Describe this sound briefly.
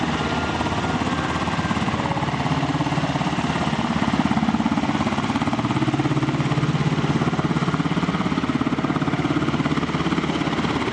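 UH-60J Black Hawk rescue helicopter hovering, its rotor giving a continuous rapid chop over the turbine noise.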